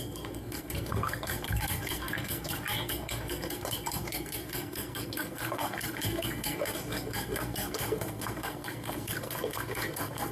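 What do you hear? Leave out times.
Eggs being beaten in a ceramic bowl with a ceramic spoon.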